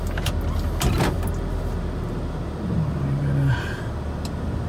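Clicks and a louder knock about a second in, inside the cabin of a 2007 Toyota Camry Hybrid as it is switched on to READY, over a low hum that stops about two and a half seconds in.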